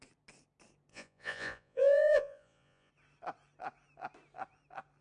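A man laughing hard in short wheezy pulses, with a loud high squeal of laughter about two seconds in, then a rapid run of laughs about four a second.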